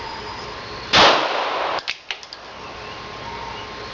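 A single 9mm handgun shot about a second in: a loud sharp crack with a short ringing tail. A couple of faint sharp clicks follow about a second later.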